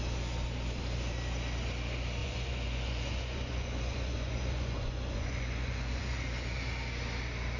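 Steady shop noise with a constant low electrical hum, as a TIG torch arc is struck on the steel pipe for the root pass; a higher hiss joins from about four and a half seconds in.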